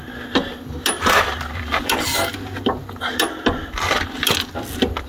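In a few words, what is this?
clicks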